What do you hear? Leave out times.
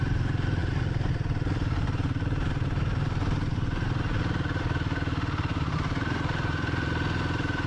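Royal Enfield Himalayan 450's single-cylinder engine running steadily while the motorcycle is ridden along at an even pace.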